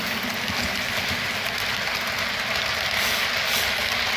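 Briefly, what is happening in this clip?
Model railroad freight train rolling past close by: a steady rumble of metal wheels on the track, with scattered light clicks.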